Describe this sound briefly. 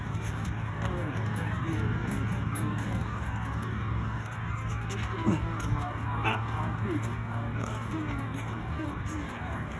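Indistinct voices talking at a distance over a steady low hum, with a few short clicks.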